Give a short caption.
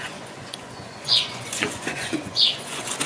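A large chef's knife slicing through a grilled T-bone steak on a wooden cutting board, with scrapes and cuts of the blade through the crust and onto the board.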